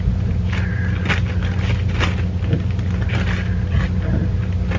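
Zip-top plastic bag crinkling and rustling as handfuls of cut ham are gathered off a wooden chopping board and put into it, in short rustles about once a second, over a steady low hum.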